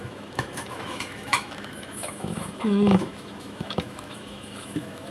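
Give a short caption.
Fingers mixing rice and fish curry on a plate, with soft scraping and several sharp clicks of the plate.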